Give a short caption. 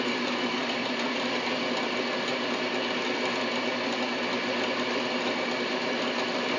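Metal lathe running steadily with a quarter-inch drill bit spinning in the chuck, not yet touching the aluminium pulley: an even motor and drive hum with a steady whine.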